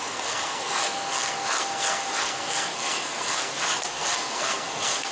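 Tanned coyote hide being pulled back and forth over an upright breaking stake: even rasping strokes, about three a second, with one sharp click about three and a half seconds in. The breaking softens the drying hide by pulling its fibers apart.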